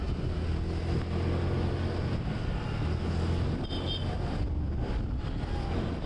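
Riding a scooter: wind buffeting the microphone over the engine and road noise, steady throughout. A brief high-pitched beep like a horn toot sounds about three and a half seconds in.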